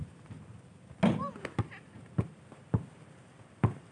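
A basketball bouncing on a packed-dirt court during one-on-one play: about five sharp separate bounces, roughly half a second to a second apart, with a short shout from a player about a second in.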